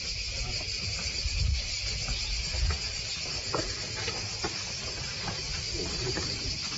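Steady insect chirring, faint at first and growing louder near the end, with a couple of soft low thumps about two and three seconds in.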